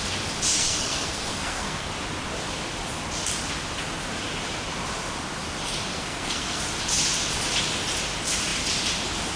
lipari, s.bartolomeo - thunder and rain
thunderstorm, seeking shelter in the cathedral
Lipari ME, Italy, 19 October 2009